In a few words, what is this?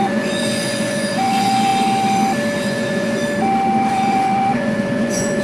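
level crossing alarm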